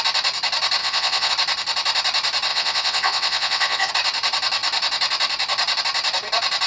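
Paranormal spirit box sweeping rapidly through radio stations: a steady hiss of static chopped into an even pulse about seven or eight times a second, with a few faint blips of broadcast sound caught in the sweep.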